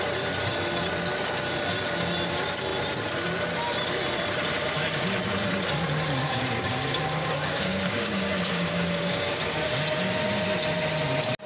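Tractor engine and a Bharat Baler 9060 round baler running together in the field, a steady loud mechanical noise whose pitch wavers slowly as the load changes. The sound cuts out for a moment near the end.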